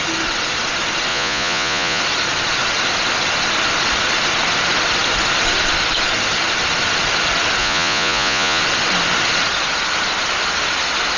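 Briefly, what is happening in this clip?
Dense night chorus of forest insects, cicadas among them: a continuous shrill drone made of several steady high pitches.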